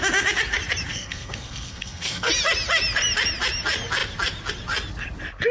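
High-pitched laughter in rapid repeated bursts, several a second.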